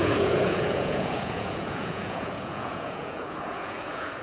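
Su-22M4 Fitter-K jet's single Lyulka AL-21F-3 turbojet roaring after a low pass and fading steadily as the jet moves away, its hiss dying off first.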